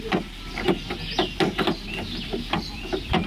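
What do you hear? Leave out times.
Irregular sharp metallic clicks and taps, about a dozen, as a screwdriver works the tailgate latch of a Maruti Suzuki Zen Estilo, trying to trip the latch open.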